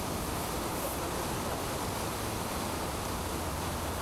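River water pouring over a weir, a steady loud rush of churning white water.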